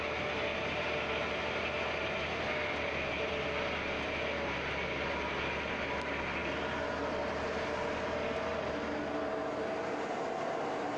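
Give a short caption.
Truck driving on a dirt road, heard from inside the cab: steady engine and road noise with a wavering mid-pitched whine.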